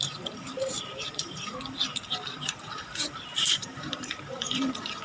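Baby macaques eating a slice of sweet melon: faint, scattered wet clicks and smacks of biting and chewing, with one sharper click about three and a half seconds in.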